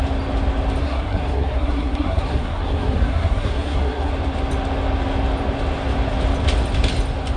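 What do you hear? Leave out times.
Steady low road rumble and engine drone inside a moving double-decker bus at highway speed.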